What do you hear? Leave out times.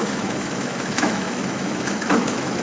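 Small flow-wrap cookie packing machine running: a steady mechanical clatter full of quick clicks and knocks.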